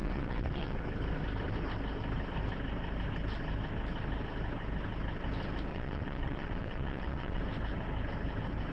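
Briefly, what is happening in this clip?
Vehicle engine idling steadily, a low even rumble.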